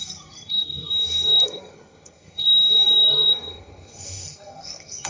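Usha induction cooktop's buzzer giving two long, high-pitched beeps, each about a second long, as the cooktop is powered up and switched on. A sharp click comes near the end.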